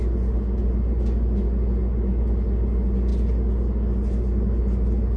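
Steady low background hum, with a few faint soft rubbing sounds from floured hands working a small ball of dough.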